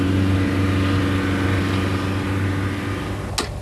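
A car engine running with a steady low drone, slowly fading as it draws away. A single sharp click comes near the end.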